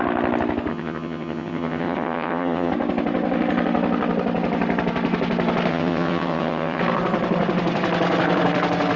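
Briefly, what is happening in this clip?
Helicopter flying past.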